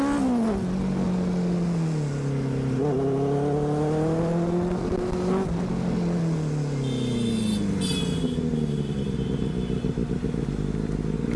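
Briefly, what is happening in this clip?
Sport motorcycle engine heard from the rider's seat, its revs rising and falling as it accelerates and slows in traffic.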